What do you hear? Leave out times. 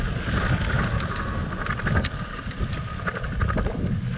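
Electric mountain bike pulling away from a stop and riding over a dirt and sandy trail: tyres rumbling over the ground, wind buffeting the microphone, and frequent small clicks and rattles from the bike.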